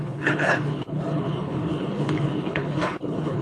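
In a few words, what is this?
knife chopping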